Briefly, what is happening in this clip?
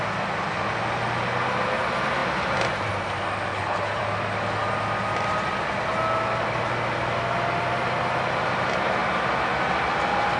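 Volvo B9TL double-decker bus heard from the upper deck, its diesel engine pulling hard under acceleration.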